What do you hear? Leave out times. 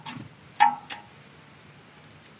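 Light clicks and taps from a great tit landing and pecking at seeds on a feeding tray.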